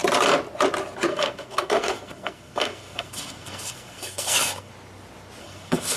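Plastic handling noises: a series of sharp clicks and knocks as a thin plastic RC truck body shell is fitted down onto the chassis, then a rustling swish of foam packaging being moved, and one more click near the end.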